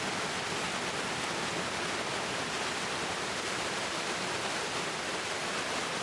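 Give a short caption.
Small waterfalls cascading over limestone boulders into a stream.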